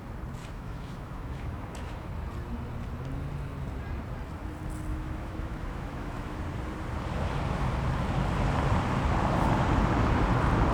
berlin wall of sound-former deathstrip, harzerstr. j.dickens 020909
Berlin, Germany